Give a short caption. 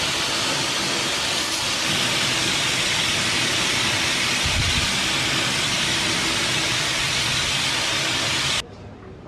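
Compressed-air gravity-feed spray gun spraying black paint.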